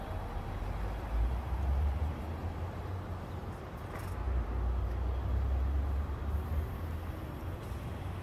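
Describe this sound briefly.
Outdoor traffic noise.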